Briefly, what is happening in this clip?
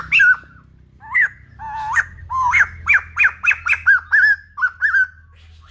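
White-crested laughingthrush calling in bursts of quick, repeated chattering notes.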